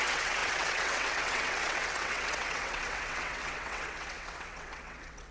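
Large audience applauding, strongest at first and dying away over about five seconds.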